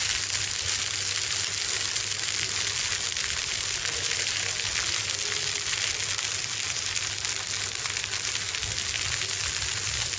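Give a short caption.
Fish steaks sizzling on a hot flat-top griddle: a steady, even frying hiss.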